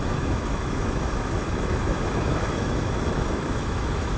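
X-torque 250 motorcycle riding steadily along a road, its engine running under a dense, steady rumble of wind noise on the on-board camera microphone.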